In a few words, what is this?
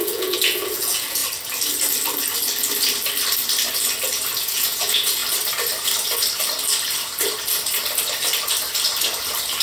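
water tap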